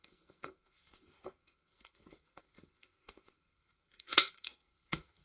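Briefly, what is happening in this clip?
Hand-held corner rounder punch snapping through the corners of a paper journal cover on its largest radius.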